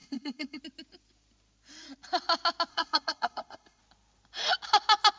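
Laughter in three bouts, each starting with a sharp intake of breath and running into quick, even 'ha-ha-ha' pulses of about eight a second.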